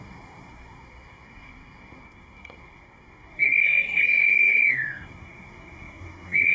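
Falconer's recall whistle: two long, steady high whistles, the first about three and a half seconds in and the second near the end, each ending in a downward slide. It is the signal calling the hawk in to the glove.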